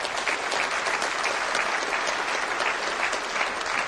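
Audience applauding: many hands clapping in a steady, even round.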